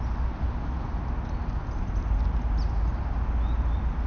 Soundscapes > Other
A morning recording from Hopwas Woods, Staffordshire. Zoom F3. Stereo. EM272Z1 Mics.
forest, nature, birds, field-recording, ambience, woods, traffic, woodland, distant-gun-fire